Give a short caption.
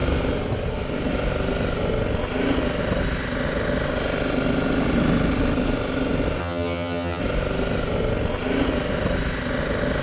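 BMW G310GS's single-cylinder engine running steadily as the motorcycle is ridden along a village road.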